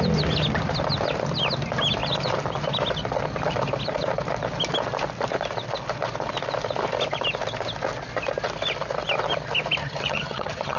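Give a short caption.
A crowd of ducklings peeping constantly in short, high calls, over a busy patter of bills pecking feed from a tray.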